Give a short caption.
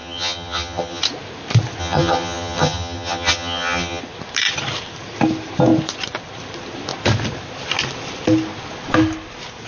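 Large knife blade chopping wood sticks against a log: a long run of sharp, irregularly spaced chops, many with a brief ring after the strike.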